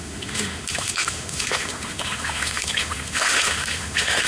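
Hands and bare feet splashing and squelching in shallow muddy pond water while groping for fish. There are a few short sharp splashes, the loudest about a second in, and a longer splashy stretch about three and a half seconds in.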